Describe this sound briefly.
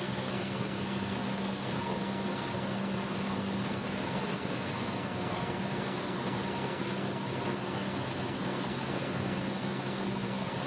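Plastic sheet extrusion line running: loud, steady machinery noise with a constant low hum and a few steady higher tones that never change.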